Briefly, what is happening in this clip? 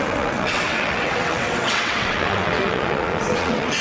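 Ice hockey game noise in an echoing rink: a steady din broken by several sharp knocks and thuds of sticks, puck and boards.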